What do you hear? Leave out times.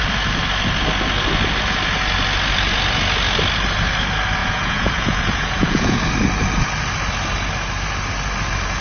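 Diesel farm tractor engines running steadily under load.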